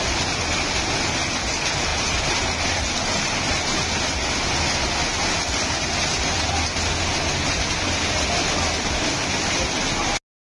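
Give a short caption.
Heavy hailstorm.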